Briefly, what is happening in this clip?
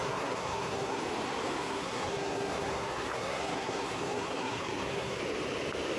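Fast, rushing river water.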